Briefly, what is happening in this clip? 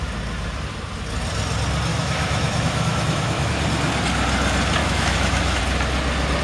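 1992 GMC Sierra 1500's 5.7-litre V8 running as the pickup drives slowly across a concrete floor.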